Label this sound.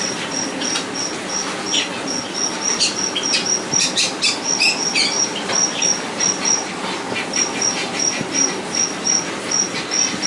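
cricket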